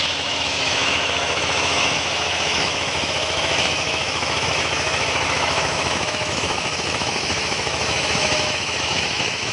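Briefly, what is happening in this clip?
Homemade table circular saw ripping lengthwise through a coconut palm log: a steady machine hum under continuous harsh cutting noise.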